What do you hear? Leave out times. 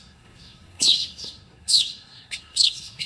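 Well-grown house sparrow nestlings, a day from fledging, chirping from the nest.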